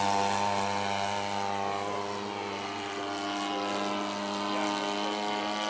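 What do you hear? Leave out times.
XYZ 50cc single-cylinder gasoline engine and Xoar 20x8 propeller of a 27% scale CAP 232 RC aerobatic plane in flight.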